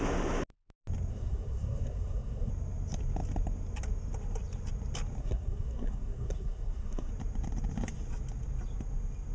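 A steady low rumble with scattered light clicks and ticks over it; the sound drops out briefly about a second in.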